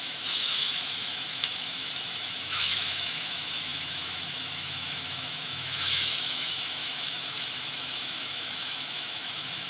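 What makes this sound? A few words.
deep frying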